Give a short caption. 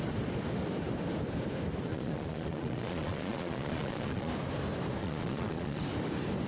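North Sea storm surf breaking and washing up a sandy beach, with strong wind buffeting the microphone in a steady low rumble.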